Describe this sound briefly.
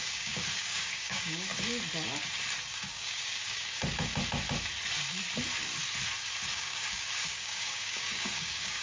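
Chicken feet sizzling as they are stir-fried in a nonstick wok, with a spatula stirring and scraping through them.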